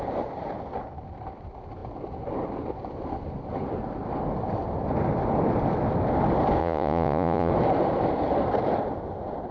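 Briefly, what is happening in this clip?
Wind rushing over the microphone of a moving rider, mixed with a snowboard sliding and scraping over groomed snow.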